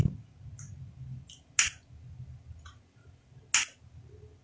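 Three short, sharp clicks about two seconds apart, over a faint low hum.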